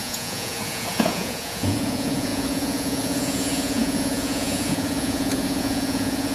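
A machine hums steadily at a low, even pitch with a slight pulse, starting about one and a half seconds in. A single light click comes just before it.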